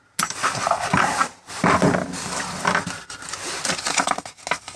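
A paper instruction leaflet and cardboard packaging being handled and unfolded, rustling and crinkling with a few sharper knocks. It starts after a brief silence.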